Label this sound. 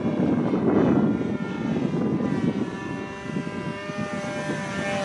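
model airplane engine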